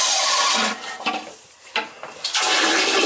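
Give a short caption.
Toilet flushing.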